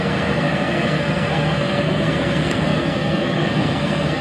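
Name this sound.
tractor engine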